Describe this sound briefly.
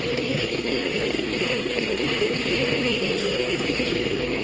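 Loud, steady cab noise on the footplate of LNER K4 three-cylinder steam locomotive No. 61994: firebox, exhaust and running gear together.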